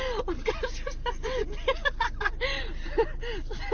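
Young women's voices giggling and chattering quietly, in many short broken syllables.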